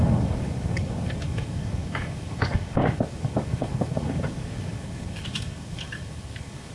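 Clicks and taps of pliers and wire pieces being handled on a wooden floor, with one sharp clack about three seconds in followed by a quick run of lighter clicks.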